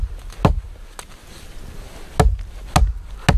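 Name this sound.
hatchet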